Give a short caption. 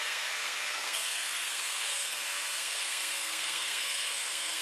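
Angle grinder cutting steel, a steady high grinding hiss.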